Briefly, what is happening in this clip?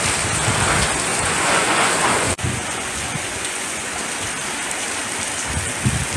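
Heavy tropical-storm rain pouring down steadily, mixed with the rush of floodwater running along the street.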